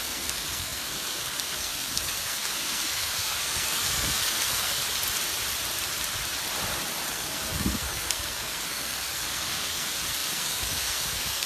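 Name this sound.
rain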